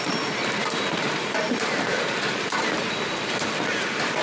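Experimental soundscape: a steady noisy hiss with irregular sharp clicks and crackles, and brief high beeping tones now and then.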